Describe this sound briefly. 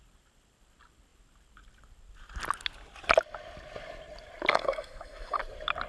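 Dog splashing and paddling in a swimming pool, heard muffled through a waterproof camera housing at the waterline.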